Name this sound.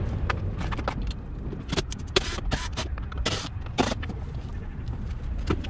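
tool handling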